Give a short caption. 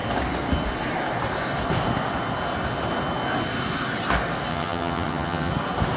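Bagless canister vacuum cleaner running steadily, its floor brush being pushed over a hardwood floor, with a few brief knocks along the way.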